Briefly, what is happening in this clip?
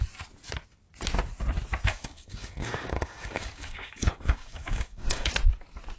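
Crinkly magazine pages turned quickly by hand, one crackling, rustling page after another.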